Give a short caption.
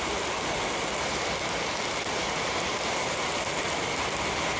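Steady rain falling: a dense, even hiss.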